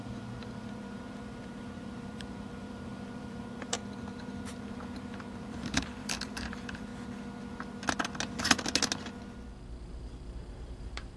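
Wooden dovetail boards clicking and knocking as they are pressed together by hand, with a few scattered clicks and then a dense cluster of sharp clicks about eight to nine seconds in. Under them runs a steady hum that stops about ten seconds in.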